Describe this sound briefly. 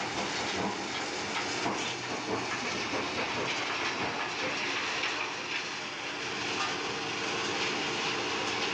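Stone-crushing plant running: crushers and belt conveyors clattering and grinding as rock is broken down into sand, a loud continuous din.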